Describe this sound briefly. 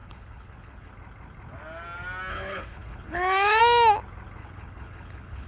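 A roped calf bawling repeatedly: about six short calls that rise and fall in pitch.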